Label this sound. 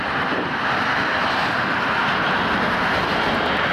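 jet engine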